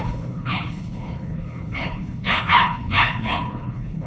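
A dog barking, about six short barks in irregular succession, over a steady low rumble.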